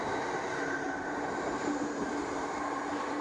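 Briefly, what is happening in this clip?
Southeastern Class 465 Networker electric multiple unit running into the platform.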